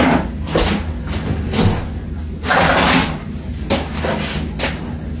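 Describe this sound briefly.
Irregular knocks, clatters and rustles of a person moving about and handling things, in about eight short separate bursts.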